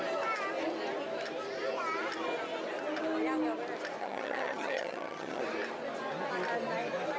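Crowd chatter: many people talking at once in overlapping voices, none standing out.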